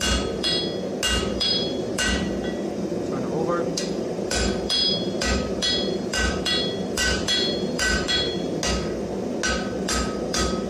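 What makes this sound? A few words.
hammer on anvil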